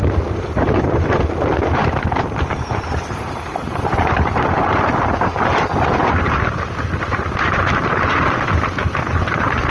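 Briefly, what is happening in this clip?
Wind buffeting the microphone of a moving motorcycle, gusting unevenly over the rush of road noise.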